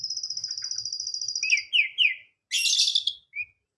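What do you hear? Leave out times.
Asian pied starling (jalak suren) singing. It starts with a varied run of chirps and whistles, including one long held whistle.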